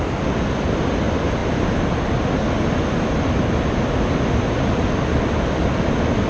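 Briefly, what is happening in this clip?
Steady rushing noise of water pouring through a river dam's spillway gates.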